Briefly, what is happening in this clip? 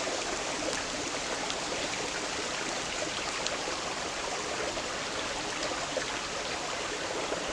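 Steady rush of running water from a forest stream, with a few faint clicks here and there.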